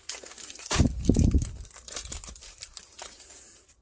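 Foil Pokémon booster pack wrapper crinkling and tearing as it is ripped open by hand, with one brief louder, deeper handling noise about a second in.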